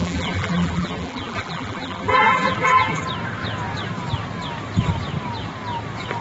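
Two short farm-animal calls about half a second apart, over falling chirps that repeat a few times a second in the background, then a single knock.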